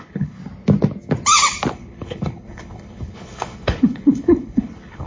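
A dog's rubber squeaky toy being chewed by a German shepherd: one loud squeak about one and a half seconds in, then a few shorter, lower squeaks around four seconds in. Scattered clicks and knocks of the toy and the dog's claws on a concrete floor run between them.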